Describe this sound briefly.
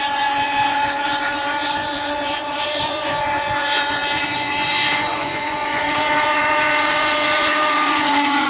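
Radio-controlled Insane Cat racing catamaran's modified Zenoah two-stroke petrol engine running flat out, a steady high-pitched drone.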